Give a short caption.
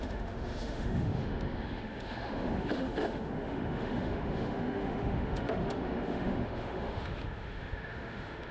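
Wind rushing over the microphone and tyres rolling on pavement while riding an electric bike, with a few sharp knocks.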